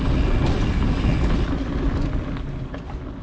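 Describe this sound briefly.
Wind buffeting an action camera's microphone as it moves quickly along a dirt trail, a steady low rumble.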